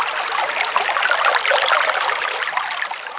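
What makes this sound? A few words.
stream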